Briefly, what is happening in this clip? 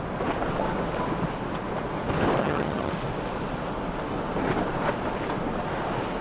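Wind buffeting the microphone over the steady wash of waves and boat wakes, with irregular gusts and splashes throughout.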